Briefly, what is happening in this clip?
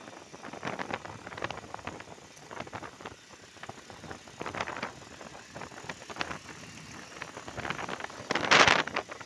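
Motorcycle riding along a paved road: steady road and wind noise, broken by irregular rattles and knocks.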